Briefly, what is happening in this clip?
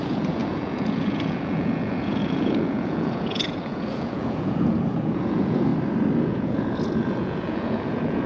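Wind buffeting the microphone: a steady, wavering low rushing noise, with a few faint short ticks.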